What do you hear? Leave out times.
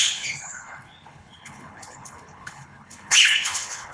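Indian ringneck parakeets squawking.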